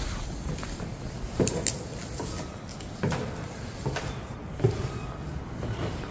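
Slow footsteps on steps: separate thuds roughly every second and a half, two of them close together about two seconds in.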